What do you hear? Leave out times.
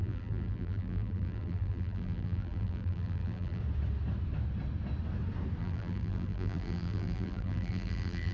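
Freight cars of a passing manifest train rolling by: a steady low rumble of steel wheels on rail with rapid clicking.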